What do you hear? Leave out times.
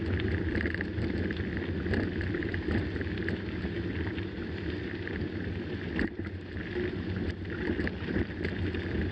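Mountain bike tyres rumbling steadily over a dirt road, with wind noise on the microphone and small rattles from the bike.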